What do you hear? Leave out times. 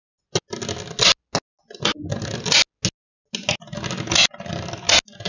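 Small magnetic balls snapping together with sharp clicks, one after another, with stretches of the balls rolling and scraping against each other.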